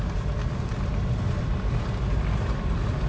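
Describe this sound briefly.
Low, steady road and engine rumble inside a moving 1999 Toyota 4Runner.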